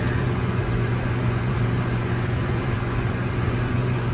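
Steady low hum with a faint even hiss: unchanging background noise in the room.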